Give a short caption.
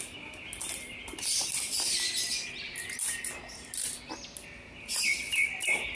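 Clear plastic cellophane wrap crinkling and rustling in irregular crackles as it is pulled and folded around a gift box.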